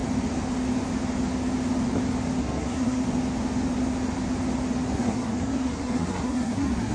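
Steady mechanical drone: one constant low hum over an even rumble, unchanging throughout.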